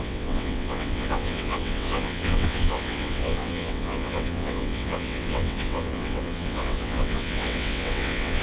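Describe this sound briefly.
Mountain bike rolling along a dirt trail, a steady rush of tyre and wind noise.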